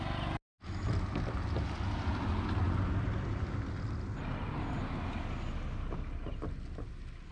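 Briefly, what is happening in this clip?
Road traffic passing close by: a motorcycle goes past first, and after a brief dropout a small hatchback car drives past.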